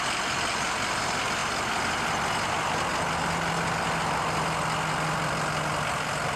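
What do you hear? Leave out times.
Steady noise of a truck engine idling, with a faint low hum that comes and goes.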